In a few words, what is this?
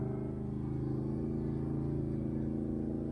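ATV engine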